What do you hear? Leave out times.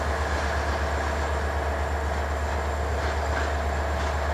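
Diesel multiple unit moving through a station.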